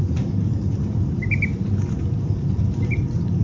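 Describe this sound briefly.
Young white ducks peeping with short, high calls repeated at irregular intervals while they peck at watermelon, with light pecking clicks.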